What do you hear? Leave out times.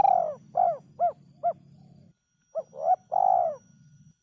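Spotted dove cooing over and over, in phrases of several short coo notes with brief pauses between phrases.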